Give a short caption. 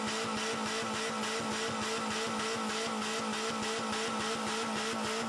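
Small Geo car engine held flat out at full revs, a loud, steady high whine that never drops, being deliberately over-revved to blow it up.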